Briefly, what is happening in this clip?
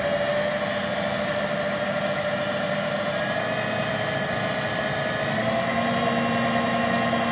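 John Deere 9470R articulated four-wheel-drive tractor's six-cylinder diesel engine running steadily.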